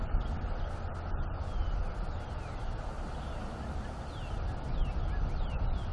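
Outdoor dawn ambience: a steady low rumble and hiss, with several short, falling chirps from small birds from about the middle on.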